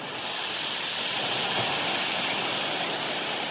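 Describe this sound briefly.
Ocean surf breaking and washing over a cobble beach: a continuous rush that swells and eases as successive waves come in.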